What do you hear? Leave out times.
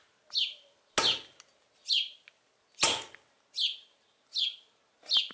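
A meat cleaver chopping bone-in lamb on a wooden stump chopping block.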